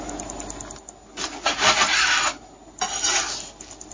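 A knife cutting through a frittata and scraping on a cutting board, in three strokes with the middle one the longest.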